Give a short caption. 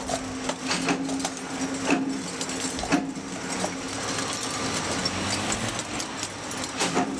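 Stainless steel teaspoons clattering as they tumble in a motor-driven rotating drum, many small metal clicks over a steady motor hum.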